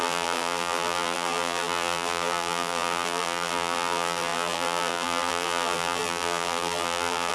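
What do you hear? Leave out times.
Shallow rainforest stream rushing over rocks and pebbles: a steady, even rush of water.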